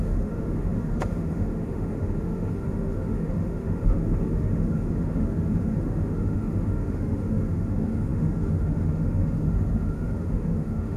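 Steady low rumble of a car's engine and tyres, heard inside the moving car's cabin, with a short knock about four seconds in.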